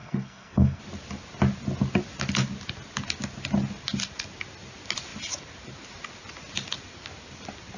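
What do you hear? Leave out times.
A 15 cm square sheet of origami paper being folded and creased by hand on a tabletop.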